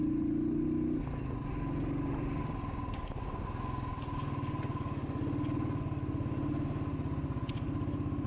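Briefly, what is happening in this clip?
Motorcycle engine running steadily under way.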